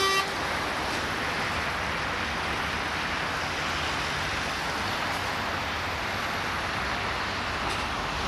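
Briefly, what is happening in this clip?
Steady rumble of passing road vehicles.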